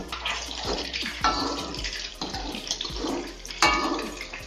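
A metal spatula stirring squid in a thin black ink sauce in an aluminium wok: the liquid sloshes, and the utensil clinks and scrapes against the pan several times.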